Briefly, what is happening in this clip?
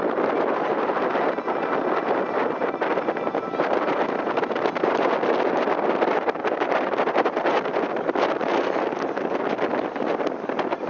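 Steady rush of wind and water on the open deck of a harbour cruise ship under way. The wind buffets the microphone.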